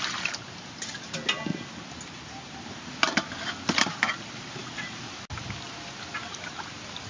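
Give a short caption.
Water pouring into an aluminium basin.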